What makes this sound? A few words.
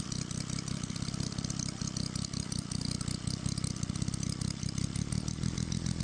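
model engine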